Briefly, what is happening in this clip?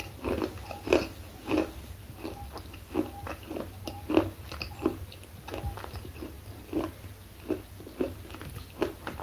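Slate pencil being bitten and chewed close to a lapel microphone.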